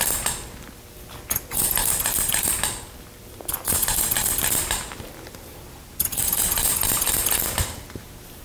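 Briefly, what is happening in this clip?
Hair-cutting scissors snipping through hair over a comb.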